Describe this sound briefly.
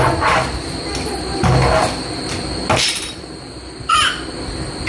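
A baby's short, harsh squeals and shouts, with three sharp knocks of a small plastic container against a plastic chair.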